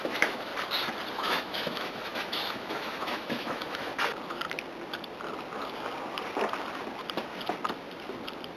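Footsteps and clothing rustle of people walking across a garage floor: irregular soft clicks and scrapes, more frequent in the first few seconds.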